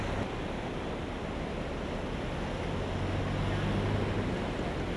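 Fast-flowing floodwater rushing and churning across a road. A vehicle engine hums low underneath and grows louder around four seconds in as the vehicles wade through the water.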